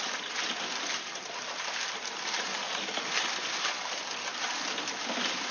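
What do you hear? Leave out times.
Dense, continuous high-pitched crackling and crinkling from a recording of thawing pond ice sheets cracking and breaking, computer-processed into a sound collage.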